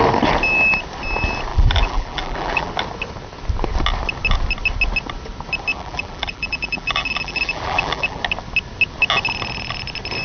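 Handheld metal-detecting pinpointer beeping in short chirps while probing a freshly dug hole. The beeps come quicker in the second half and run into a near-continuous tone near the end as it closes on a shallow buried target. Dull thuds of a hand digger in the soil come in the first half.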